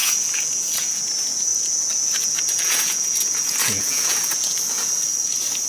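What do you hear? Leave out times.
Steady high-pitched drone of forest insects, with scattered soft clicks, scrapes and rustles of a knife and hands working a mushroom out of the soil and leaf litter.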